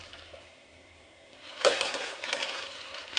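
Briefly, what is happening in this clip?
Close-up mouth sounds of sipping a drink through a straw from a plastic cup: short wet slurps in two clusters.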